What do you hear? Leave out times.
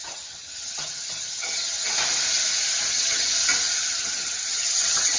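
Onions, green chillies and tomatoes sizzling in a hot pan as they are stirred, with a few light clicks of the spoon against the pan.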